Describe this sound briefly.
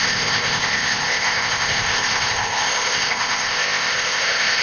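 Continental W670 seven-cylinder radial engine being started.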